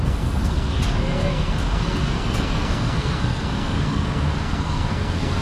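Steady road traffic and vehicle engine noise, with a low rumble throughout.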